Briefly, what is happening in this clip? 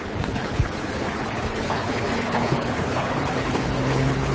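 Wind buffeting the microphone outdoors: a steady, noisy rush that grows slightly louder.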